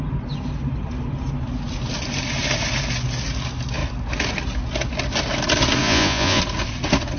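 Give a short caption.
Burrito eating: chewing and mouth sounds.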